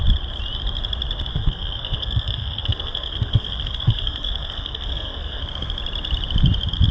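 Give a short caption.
A marsh chorus of frogs calling.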